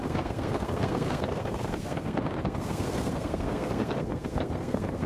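Wind buffeting the microphone on a boat at sea: a steady, loud rush heaviest in the low end, with no distinct splash or blow standing out.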